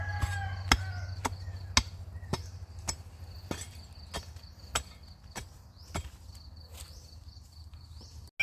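A steel hoe blade chopping into hard, compacted old potting soil and breaking up the dried clods, about one and a half blows a second. The blows get lighter in the second half.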